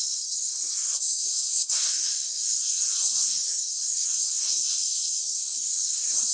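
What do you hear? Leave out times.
Gravity-feed paint spray gun hissing as it sprays paint.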